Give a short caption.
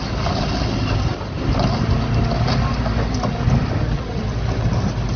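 Dump truck's diesel engine running steadily while the hydraulic hoist tips the loaded bed, with a few sharp knocks as the rock load shifts.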